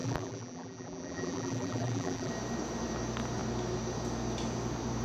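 A steady mechanical drone with a strong low hum and a thin high whine. A faint click comes about three seconds in.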